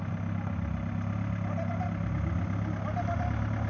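Modified Mahindra off-road jeep's engine running steadily at low revs as the jeep crawls through a deep rut.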